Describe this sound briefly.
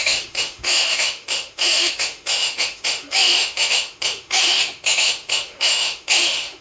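Quaker parrot singing.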